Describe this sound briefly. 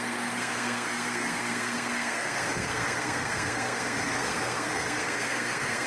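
Hoover Legacy/Duros canister vacuum cleaner running steadily.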